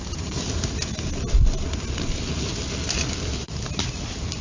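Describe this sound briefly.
Beef short ribs sizzling as they sear on a wire grill grate over a wood campfire, a steady hiss with scattered pops and crackles.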